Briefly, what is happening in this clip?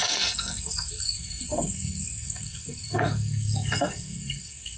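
A steady high-pitched chorus of night insects with rows of fast repeating chirps, under scattered knocks and clatter of gear being handled on a wooden plank floor.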